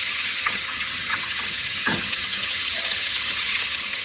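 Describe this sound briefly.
Spinach and onion sizzling in olive oil in a frying pan, a steady hiss.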